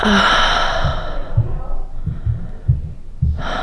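A woman's long, weary sigh out through the mouth, lasting about a second, with a second breath shortly before the end. Soft low bumps sound underneath.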